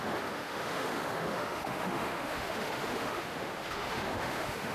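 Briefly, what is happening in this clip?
Small surf washing up and back on a sandy beach.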